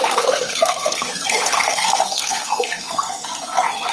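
Water from a plastic bucket splashing gently into the water tank of a desert cooler, along with the thin trickle from the tank's float-valve inlet.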